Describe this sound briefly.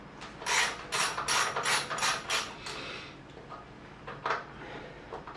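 Hand socket ratchet clicking as bolts are worked on a Bridgeport J-head milling machine head.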